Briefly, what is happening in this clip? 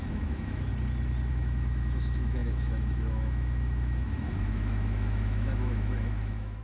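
Mini excavator's diesel engine running loud and steady while digging.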